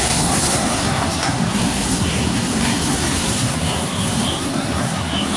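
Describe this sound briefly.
Outdoor rural background with small birds chirping.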